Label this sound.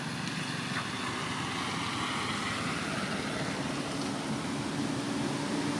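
vehicle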